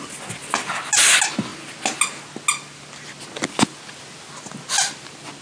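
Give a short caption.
Shih Tzu thrashing and shaking her head with a toy on carpet: scattered scuffles, clicks and knocks.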